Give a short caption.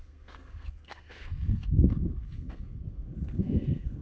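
Footsteps on dry, gravelly ground: an irregular scatter of short clicks.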